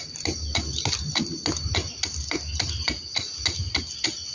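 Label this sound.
knife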